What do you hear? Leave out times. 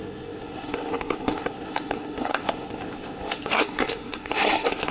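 Packaging being opened by hand.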